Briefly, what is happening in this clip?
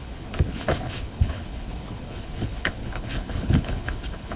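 Scattered small metallic clicks and taps as the metal tabs on an old radio volume control's casing are pried up one by one.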